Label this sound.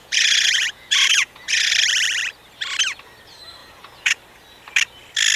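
ducks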